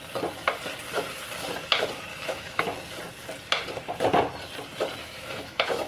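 Wooden spatula stirring and scraping cooked amaranth greens and grated coconut in a clay pot, with irregular knocks and scrapes against the pot's sides over a steady sizzling hiss.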